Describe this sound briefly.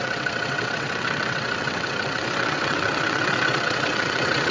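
Land Rover Defender Td5's five-cylinder turbodiesel engine working a slow climb up a rutted dirt track, growing louder as the vehicle approaches, with a steady high whine running through it.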